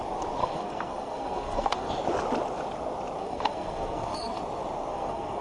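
Steady rush of river current swirling around wading legs, muffled, with a few light clicks and ticks.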